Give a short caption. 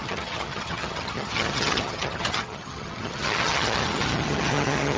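A heavy diesel loader is working, its engine revving up and down as the bucket shoves through a pile of rubbish, with scraping and clattering from the waste.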